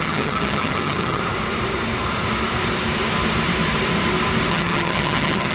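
Koleje Śląskie EN71AKS electric multiple unit drawing in to the platform: a rumbling train running sound that grows steadily louder as it approaches, with a faint whine that slowly falls in pitch.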